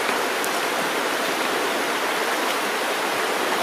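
Shallow rocky stream running over stones: a steady, even rush of water.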